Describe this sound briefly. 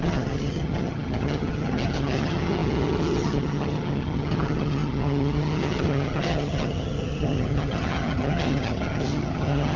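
Peterbilt 520 garbage truck with a McNeilus AutoReach automated side arm, its engine revving up and down several times to drive the hydraulics as the arm grabs, lifts and dumps carts, with clanks of carts and arm against the truck.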